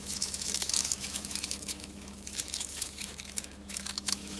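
Paper insulation and tape being torn and pulled off a transformer's copper windings by hand: crackling and crinkling, busiest in the first second or so and then thinning out. A faint steady hum runs underneath.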